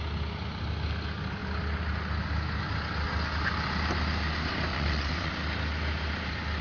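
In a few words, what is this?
truck engine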